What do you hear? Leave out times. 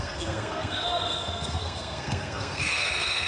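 A basketball bouncing and dribbling on a hardwood gym floor during a game, the sound echoing around the large hall, with voices from the court and sidelines throughout.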